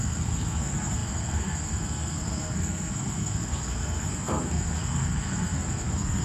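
Steady high-pitched trilling of an evening insect chorus, with a low steady rumble beneath it.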